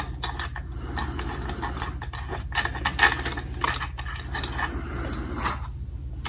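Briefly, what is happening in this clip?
Light clicks, taps and short scrapes of metal and plastic parts as a Hi-Point 995TS 9mm carbine is handled and reassembled, with a knurled threaded bolt fitted into the polymer stock.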